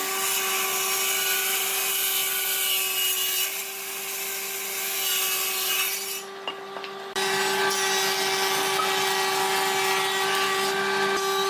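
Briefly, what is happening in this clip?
Stationary woodworking machines (a jointer, a table saw and a thickness planer) running and cutting wood: a steady whine over the hiss of the cutters, changing abruptly several times.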